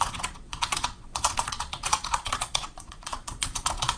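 Rapid typing on a computer keyboard: a quick run of keystrokes with a short pause about a second in.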